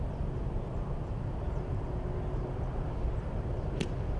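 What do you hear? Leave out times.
A golf club strikes a ball off a tee mat.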